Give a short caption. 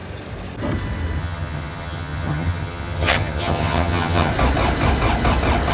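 A 1986 Toyota Corolla being cranked on its starter with its engine failing to catch.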